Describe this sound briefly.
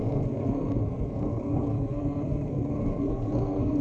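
Bicycle rolling along pavement, a steady low rumble with a faint hum that slowly rises in pitch, picked up through a handlebar-mounted camera.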